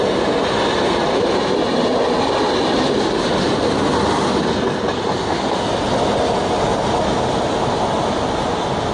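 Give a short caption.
LHB passenger coaches running past close alongside at speed, a steady loud rush of wheel and rail noise.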